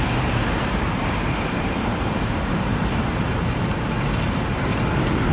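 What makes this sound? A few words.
locomotive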